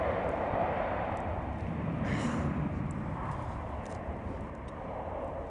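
Jet engine noise from a Boeing 717's rear-mounted Rolls-Royce BR715 turbofans running up for takeoff: a steady rushing roar that eases slightly toward the end.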